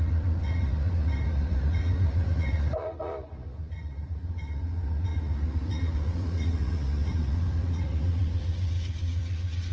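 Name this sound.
train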